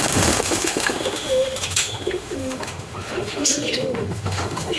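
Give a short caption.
Domestic pigeons cooing.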